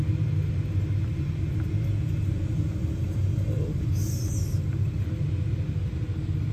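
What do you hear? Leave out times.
Steady low rumble of a jet airliner rolling along the runway after landing, as heard inside the passenger cabin: engine noise mixed with wheel and airframe rumble.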